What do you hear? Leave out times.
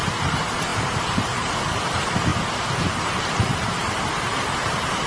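Camcorder microphone noise: a steady hiss with irregular low rumbling bumps, like wind or handling on the microphone.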